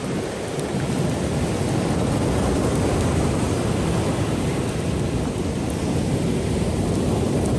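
Ocean surf breaking and washing in around stranded ice chunks: a steady deep rush that grows a little louder about half a second in and then holds.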